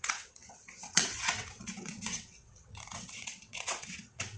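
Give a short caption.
A sheet of paper being folded and creased by hand on a table: faint, irregular rustling and crinkling with scattered light taps and scrapes, over a steady low hum.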